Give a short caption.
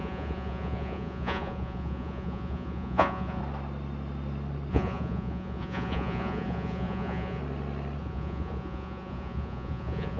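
John Deere 1410D forwarder's 6.8-litre diesel engine running steadily, with sharp knocks and clunks now and then.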